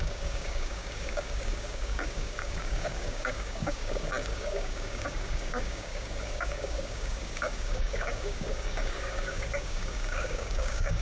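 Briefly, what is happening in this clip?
Underwater sound of the sea.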